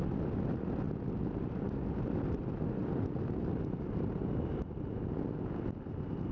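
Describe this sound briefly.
Wind rushing over the microphone of a Triumph motorcycle cruising at road speed, heard as a steady, dense low rumble mixed with the bike's running engine.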